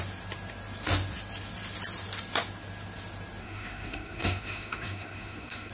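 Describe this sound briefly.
Sharp, irregular plastic clicks and snaps, about a dozen of them, as a small screwdriver pries the frosted plastic dome of an LED bulb away from its glued casing.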